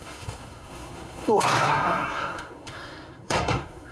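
Hot cast-iron pot being taken out of a kitchen oven: two sharp knocks near the end, heavy metal knocking against the stovetop and oven door.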